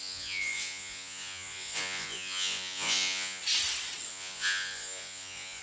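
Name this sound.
bird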